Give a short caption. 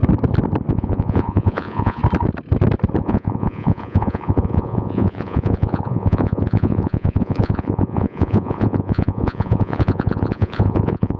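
Wind buffeting the microphone and a steady rattle of knocks from a cyclocross bike and its mounted camera jolting over a bumpy grass course.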